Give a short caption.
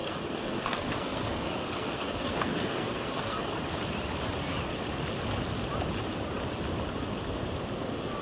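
Ocean surf breaking and washing onto a sandy beach, a steady, dense rush of waves.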